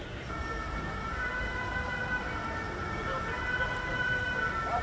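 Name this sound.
siren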